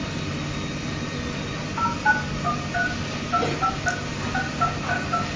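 Mobile phone keypad dialing tones (DTMF): about eleven short, faint two-note beeps in quick succession as a number is keyed in, starting about one and a half seconds in.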